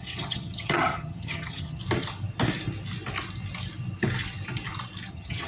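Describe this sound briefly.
Metal spoon stirring a wet spinach, cheese and egg filling in a ceramic bowl: soft wet mixing sounds with irregular clicks of the spoon against the bowl.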